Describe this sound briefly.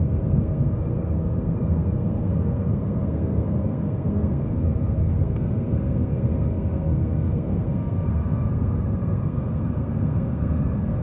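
Airbus A320 cabin noise during the climb after takeoff.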